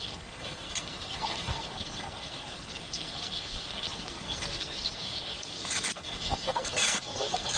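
Small birds chirping steadily in the background, with a few short, sharp knocks from hand work on an old wooden bench: one early and three close together in the last few seconds.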